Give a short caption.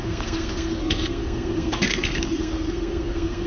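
Steady rumbling hum of an indoor shooting range's ventilation fans, with a constant droning tone and a few faint clicks and clinks. No gunfire.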